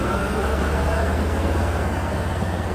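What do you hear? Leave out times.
Engine of a heavy amphibious bridging vehicle running steadily.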